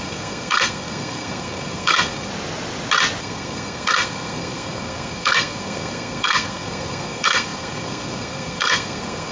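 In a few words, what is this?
click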